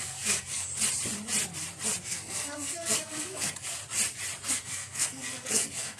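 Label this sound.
handsaw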